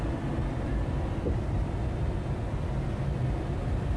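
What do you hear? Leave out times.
Steady road noise heard from inside a moving vehicle's cabin.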